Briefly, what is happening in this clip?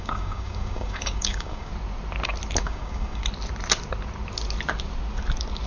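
Close-miked chewing of braised beef trotter adobo and rice eaten by hand: wet mouth clicks and smacks scattered irregularly, over a steady low hum.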